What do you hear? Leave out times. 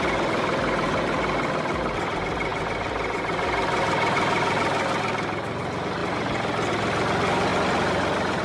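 Tractor engine sound running steadily, the engine noise for a toy tractor pulling its loaded trailer.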